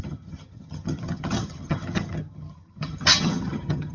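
Scraping, rustling and knocking of the plastic packaging around a new crate engine being handled, with a louder hissing scrape a little after three seconds in.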